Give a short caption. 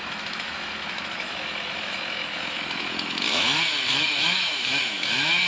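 Two-stroke chainsaw running steadily.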